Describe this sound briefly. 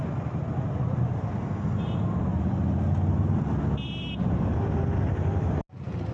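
JCB backhoe loader's diesel engine running amid crowd chatter.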